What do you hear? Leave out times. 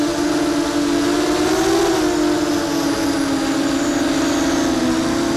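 Brushless motors and 6-inch propellers of an FPV racing quadcopter running in flight, heard through the onboard action camera.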